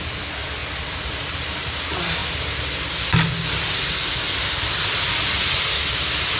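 Steady hiss of rain falling on paving, with one sharp thump of a football a little before halfway.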